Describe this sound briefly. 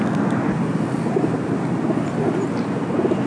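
Feral pigeon cooing.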